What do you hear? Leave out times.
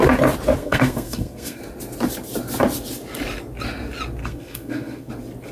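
Hands unpacking a boxed strap set.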